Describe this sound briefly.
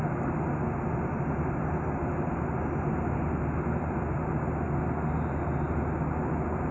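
Jet airliner in flight heard from inside the cabin beside a turbofan engine: a steady, even cabin noise with a constant low hum under it.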